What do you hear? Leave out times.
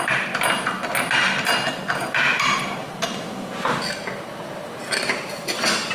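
Metal and plastic parts of an electric coffee grinder being handled and fitted together by hand: a string of short clicks, taps and knocks.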